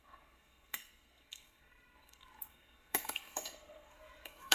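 Metal spoon and fork clinking and scraping against a plate during eating: a few sharp clinks, a quick cluster about two and a half seconds in, and the loudest one near the end.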